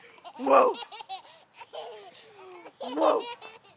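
Young child laughing: two loud bursts of laughter about two and a half seconds apart, with shorter rhythmic giggles between them.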